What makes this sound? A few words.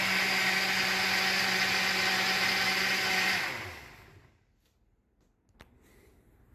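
blender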